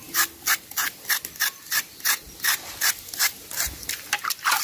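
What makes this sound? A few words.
knife scraping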